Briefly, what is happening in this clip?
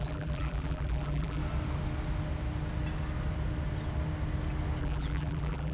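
An engine drone.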